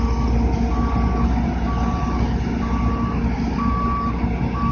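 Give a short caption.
Garbage truck backing up.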